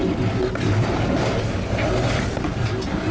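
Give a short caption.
Small motor of a battery-powered spinning cat-teaser toy whirring steadily as its wand sweeps a string around the floor.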